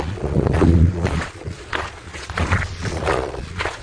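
Footsteps of a person walking over dry grass and earth, several soft steps in a loose, unhurried rhythm.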